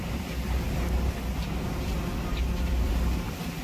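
Hurricane-force wind buffeting the microphone in an uneven low rumble, over a steady hiss of wind-driven rain and storm surf.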